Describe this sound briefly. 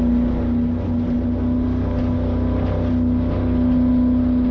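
A motor running steadily with a strong hum over a rush of noise.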